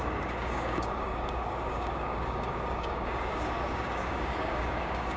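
Cabin drone of a Bombardier Dash 8-Q400's Pratt & Whitney PW150A turboprop engines and propellers running on the ground: a steady low hum with a constant tone over it.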